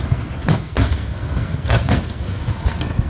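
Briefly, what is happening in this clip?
Fireworks display: a rapid barrage of aerial shells bursting.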